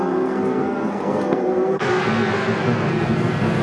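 Racing motorcycle engine at high revs, its pitch rising steadily as the bike accelerates. About halfway through it cuts suddenly to a hissier, busier pit-garage noise.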